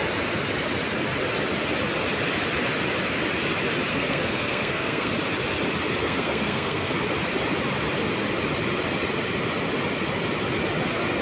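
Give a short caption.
Water pouring over a concrete dam spillway and churning in the river below: a steady, unbroken rush of falling water.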